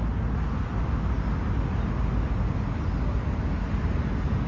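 Outdoor city ambience: a steady low rumble of distant road traffic.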